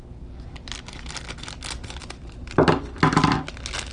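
Foil blind bag crinkling as it is torn open by hand, with louder ripping rasps about three seconds in.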